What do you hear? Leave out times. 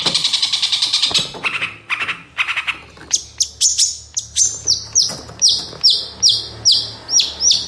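Long-tailed shrike calling: fast, harsh chattering notes.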